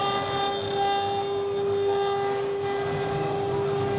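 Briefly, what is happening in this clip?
Several spindles of a multi-head CNC woodworking router running together with a steady, high-pitched whine. Beneath it is a rougher, fluctuating noise from the machine at work engraving wood.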